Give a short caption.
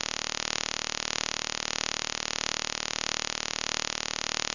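Steady static hiss, even and unchanging, with no other sound in it.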